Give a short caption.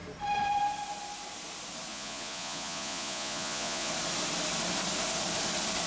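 Steam locomotive whistle giving two short toots among light clicking.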